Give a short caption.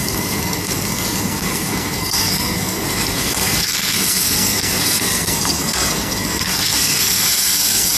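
Chicken pieces frying in oil in a stainless steel pan, a steady sizzle as the skin browns.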